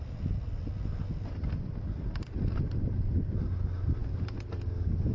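Wind rumbling over the microphone while a touring bicycle rolls along a concrete path, with a few short sharp clicks about two and a half seconds in and again near the end.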